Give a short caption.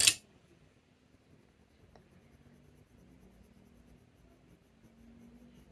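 Coloured pencils clicking against each other and on the desk as they are handled.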